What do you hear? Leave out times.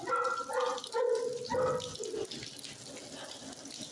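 Dogs barking and howling in a shelter kennel room, with irregular echoing bursts over a steady hiss.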